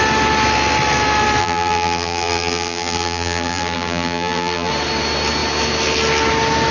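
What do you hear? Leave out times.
DeWalt DW7480 jobsite table saw running with a Freud 8-inch dado stack, cutting a dado across a plywood board.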